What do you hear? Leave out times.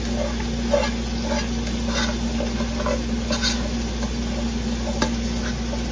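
Creamy Alfredo sauce and shrimp cooking in a pan with a light sizzle, stirred with a utensil that clicks against the pan now and then, over a steady low hum.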